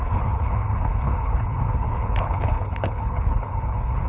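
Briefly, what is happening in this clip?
Steady wind noise and road rumble on the microphone of an action camera mounted on a moving bicycle, with a handful of short sharp clicks scattered through.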